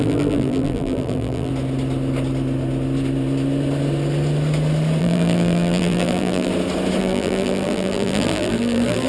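Drift car's engine heard from inside the cockpit, held at high revs through a slide, its pitch sagging slowly and then holding steady. Near the end the revs waver up and down as the driver works the throttle.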